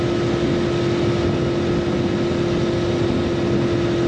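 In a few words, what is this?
motorcycle engine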